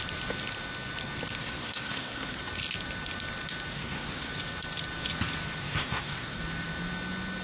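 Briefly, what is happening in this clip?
Scattered small clicks and rustles of a climbing rope and its hardware being handled, with a few sharper clicks standing out.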